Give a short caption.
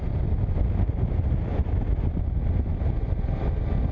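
Steady wind noise on the action camera's microphone at road speed, with the inline-four engine of a Yamaha FZ1 Fazer motorcycle running underneath at a cruise.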